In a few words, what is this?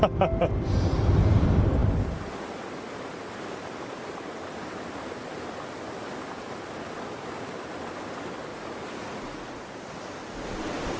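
creek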